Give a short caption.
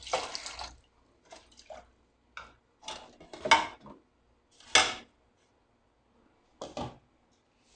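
Tap water running into a rice cooker's inner pot while rice is rubbed and rinsed by hand.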